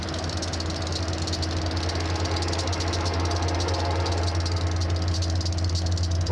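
Union Pacific diesel-electric locomotive running with a deep, steady drone that grows slowly louder as the train approaches. Near the end there is a short blast of the train's horn.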